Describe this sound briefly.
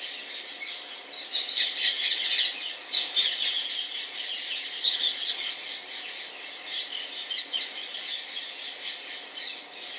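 Indian ringneck parakeet giving rapid, shrill, high-pitched chattering calls in repeated bouts.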